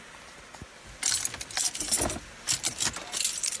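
A bunch of car keys on a ring, with a key fob, jingling as they are taken out and handed over. The jingling starts about a second in, as a run of small metallic clinks.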